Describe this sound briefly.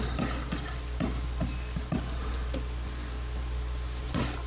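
Computer keyboard keystrokes and clicks, tapped irregularly in quick clusters.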